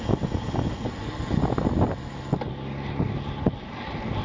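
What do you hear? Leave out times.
Wind rushing over a Garmin VIRB action camera's microphone on a bicycle coasting downhill at about 25 mph, mixed with tyre noise on the asphalt.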